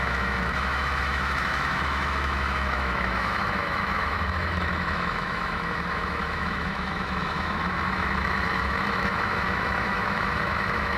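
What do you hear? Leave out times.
Paramotor engine and propeller running steadily in flight.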